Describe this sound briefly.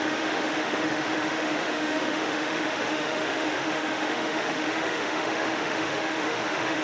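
Cabin noise inside a United Streetcar-built DC Streetcar light-rail car as it rides along street track.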